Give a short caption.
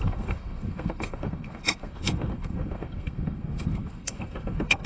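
Golf push cart with a bag of clubs rolling over the grass.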